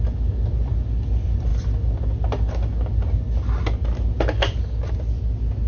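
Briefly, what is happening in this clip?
Irregular clicks and knocks of hard plastic as a projector's plastic top cover is pressed and snapped onto its housing, a few louder snaps standing out, over a steady low hum.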